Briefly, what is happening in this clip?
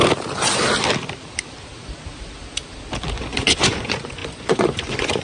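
A plastic seed bag crinkling and rustling in irregular bursts as it is cut open and handled.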